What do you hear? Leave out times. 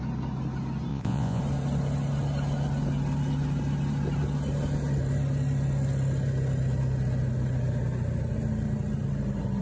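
Motorcycle engine of a passenger tricycle running steadily, heard from inside the sidecar.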